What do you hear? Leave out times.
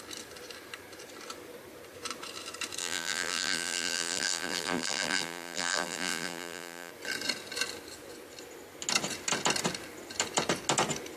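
Djungarian hamster gnawing and scrabbling at its enclosure: irregular bursts of small clicks and scrapes.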